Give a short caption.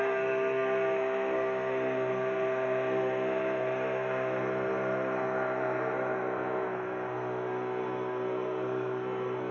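Small outboard motor running at a steady cruising speed, pushing a small boat along a river.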